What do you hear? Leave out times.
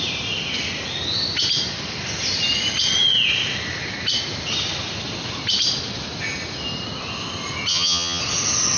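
Birds chirping and calling.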